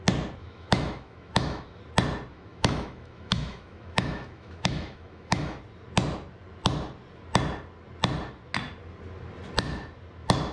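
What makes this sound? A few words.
hammer on anvil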